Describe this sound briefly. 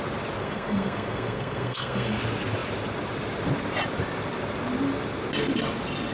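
Stainless steel steamer pot hissing steadily with boiling water and steam, with sharp metal clinks as the steamer basket and lid are handled.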